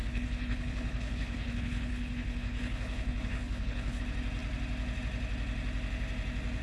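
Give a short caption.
Deutz DX 4.70 tractor's air-cooled diesel engine running steadily under load, heard from inside the cab.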